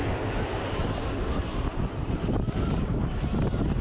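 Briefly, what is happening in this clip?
Wind rushing over the onboard camera's microphone, mixed with the riding noise of a stock Sur Ron X electric dirt bike racing over a dirt motocross track. Faint high whining tones come and go.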